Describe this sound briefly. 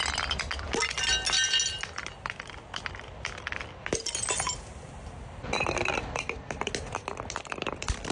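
Liquid-filled glass and plastic bottles and jars tumbling down concrete steps and bursting, one after another: repeated crashes of breaking glass.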